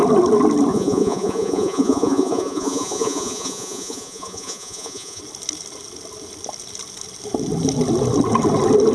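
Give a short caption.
A scuba diver's own breathing heard underwater through the camera: three long bursts of exhaled bubbles rushing up past the camera, with a quieter hiss of inhaling through the regulator in the gaps between them.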